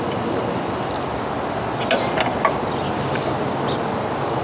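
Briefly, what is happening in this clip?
Irregular clicks and knocks from hands working on the electric push lawnmower, its motor not running, over a steady high-pitched insect drone.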